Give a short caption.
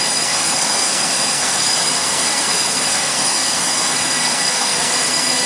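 Jet engines running on an aircraft carrier's flight deck: a loud, steady roar with a high, steady whine.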